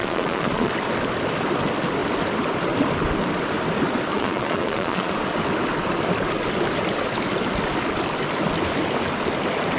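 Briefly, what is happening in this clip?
River water rushing over rocks in a shallow rapid close by, a steady full rush.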